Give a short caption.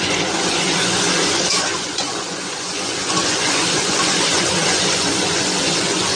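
Chopped tomato-and-onion masala sizzling steadily in oil in an aluminium kadhai as a steel spatula stirs it.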